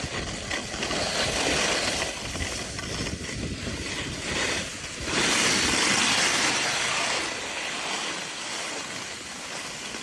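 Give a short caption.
Skis sliding and scraping over packed snow on a downhill run, mixed with wind rushing over the microphone. The noise swells and fades several times.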